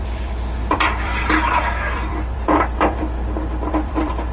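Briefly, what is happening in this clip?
Scattered metal clinks and knocks of hand tools and a new water-heater heating element being handled and fitted into the tank's element port, over a steady low hum.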